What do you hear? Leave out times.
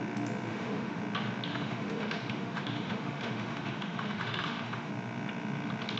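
Typing on a computer keyboard: scattered keystrokes.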